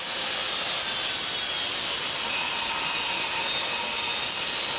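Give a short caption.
Table saw ripping a wooden board.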